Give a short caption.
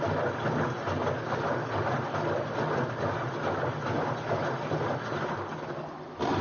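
Water swishing in the drum of an LG Direct Drive front-loading washing machine.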